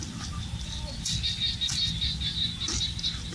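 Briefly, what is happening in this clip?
A long-handled digging tool's metal blade chopping into dry earth: about six sharp strikes at irregular intervals.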